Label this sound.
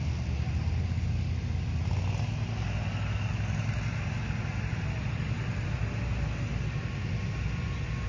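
lawn mower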